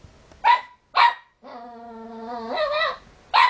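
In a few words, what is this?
dog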